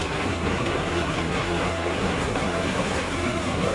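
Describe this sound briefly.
A tractor-driven groundnut shelling machine (decorticator) running steadily, with the tractor engine's even drone under the machine's constant mechanical noise.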